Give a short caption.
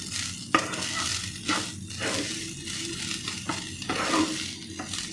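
Wooden spatula stirring and scraping rice around a nonstick frying pan, many quick scrapes and taps over a steady sizzle of frying.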